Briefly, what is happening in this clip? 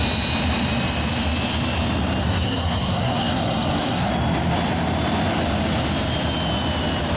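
Rolls-Royce Avon turbojets of an English Electric Canberra running as the jet taxis, a loud steady whine over a rumble.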